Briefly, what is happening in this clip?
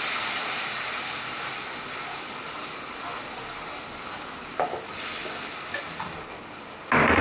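Tomato sauce with sautéed onion and garlic sizzling in a nonstick frying pan while a spatula stirs it; the sizzle slowly dies down.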